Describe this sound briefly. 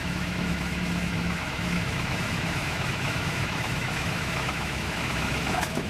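Piper J-3 Cub's engine throttled back to idle during landing and rollout, with propeller and wind noise in the open cockpit.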